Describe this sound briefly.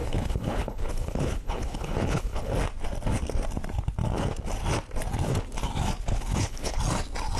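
Close-up biting and chewing of freezer frost: dense, crackly crunching that goes on steadily.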